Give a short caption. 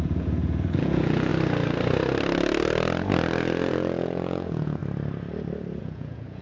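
KTM 690 single-cylinder off-road motorcycle engine running at low revs.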